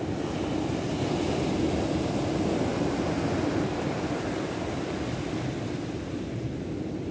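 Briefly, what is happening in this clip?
Pacific Ocean surf breaking over rocks and washing up a sandy beach.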